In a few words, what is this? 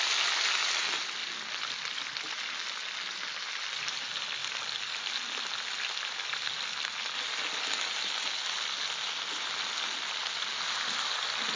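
frying meat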